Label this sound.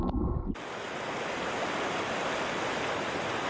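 water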